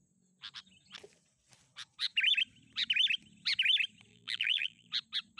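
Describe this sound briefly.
Sooty-headed bulbul singing in loud, quick runs of chirping notes.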